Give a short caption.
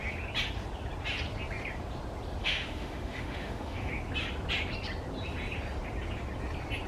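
Birds chirping.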